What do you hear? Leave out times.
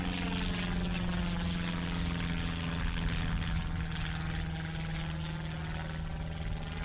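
Light single-engine propeller airplane flying overhead, its piston engine and propeller droning steadily.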